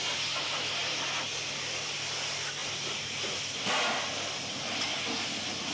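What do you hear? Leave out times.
Hot-water steam pressure washer lance spraying a stainless steel table frame to strip thick grease: a loud, steady hiss of the jet, with a low steady hum underneath.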